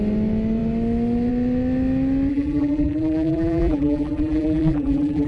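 BMW S1000RR inline-four engine pulling under acceleration, its pitch rising slowly, then dropping a step with a quick upshift about three and a half seconds in and again about a second later, over wind rush on the bike.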